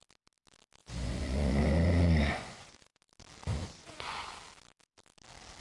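A sleeping person snoring loudly: one long snore starting about half a second in and fading after about a second and a half, then a softer snore a little past the middle.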